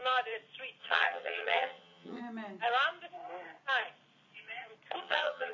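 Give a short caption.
Speech only: a woman talking steadily, with a few short pauses.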